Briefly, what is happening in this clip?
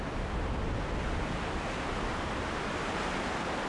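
Low, steady wind rumble over a rocky shore.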